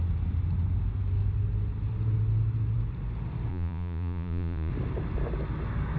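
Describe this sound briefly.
Steady low rumble of a bicycle commute through city traffic: road and wind noise on the riding camera's microphone.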